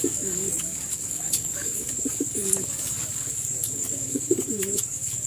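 A bird gives low calls in three short phrases about two seconds apart, over a steady high-pitched hum.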